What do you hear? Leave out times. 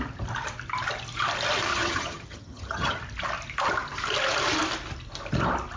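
Large foam sponges squeezed, plunged and rubbed by hand in a sink basin of soapy water: irregular bursts of splashing and sloshing.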